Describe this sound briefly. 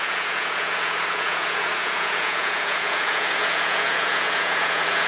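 Metre-gauge diesel railcar's engine running, growing steadily louder as the railcar moves off and draws nearer.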